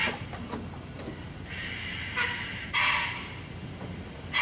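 Loksound sound decoder in an On30 model of a Victorian Railways NA class narrow-gauge steam tank locomotive, playing recordings of a real NA through its small speaker: a few short steam puffs, then longer hisses at uneven gaps, as the model creeps to a stand.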